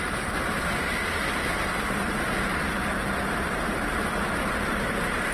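Steady rumble and hiss of a fire engine running at the scene of a fire, with a faint steady whine above it.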